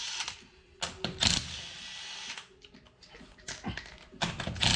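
Cordless impact wrench spinning off wheel lug nuts in two short bursts, about a second in and again near the end, with clicks from the socket and nuts in between.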